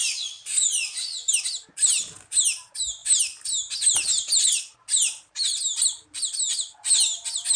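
Young munias (emprit) chirping in rapid high-pitched squeaks that fall in pitch, in short bursts about two to three a second. This is the impatient begging of hand-reared fledglings at feeding time.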